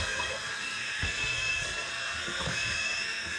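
Princess House 4-in-1 stick immersion blender running with a steady high motor whine, pushed up and down through boiled potatoes to mash them, with a few soft knocks along the way.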